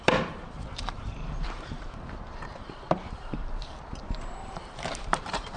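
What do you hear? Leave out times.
Meat cleaver chopping through raw meat and bone on a wooden stump.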